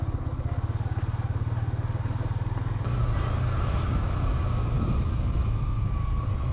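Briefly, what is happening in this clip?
Motorcycle engine running on a rough hill road, with a steady low pulsing note.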